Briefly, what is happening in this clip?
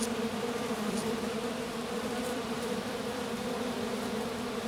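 Honeybees of a small swarm clustered in the grass around their queen, buzzing close by in a steady hum on two pitches, one low and one an octave above.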